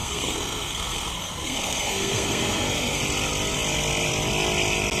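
Homemade electric drill built from a motorcycle self-starter motor, running steadily as its bit bores into a red clay brick; it grows a little louder about one and a half seconds in and stops just before the end.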